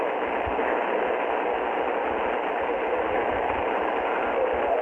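Steady shortwave static and hiss from an Icom IC-R30 receiver's speaker, tuned to 6.955 MHz in upper sideband, with a weak station's audio barely showing through the noise near the end.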